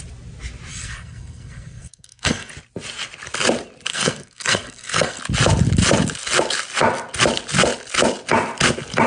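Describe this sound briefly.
Knife chopping food on a cutting board.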